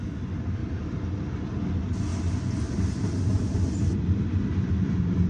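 Freight train of autorack cars and covered hoppers rolling past, a steady low rumble of wheels on rail heard from inside a car. A hiss rises over it about one and a half seconds in and lasts about two seconds.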